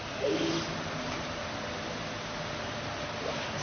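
Steady background noise, an even hiss like a fan or room air, with a brief murmur of a voice about half a second in.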